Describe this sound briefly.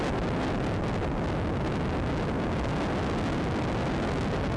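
Loud, steady wind rumble on the microphone while riding a Daymak Kingston 72-volt electric scooter, mixed with the scooter's travel noise.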